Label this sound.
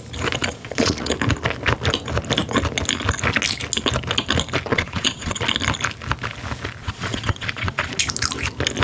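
chewing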